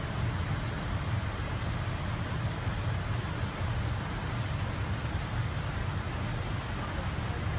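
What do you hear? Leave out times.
Airliner flight-deck noise at cruise altitude: a steady low rumble of airflow with an even hiss above it.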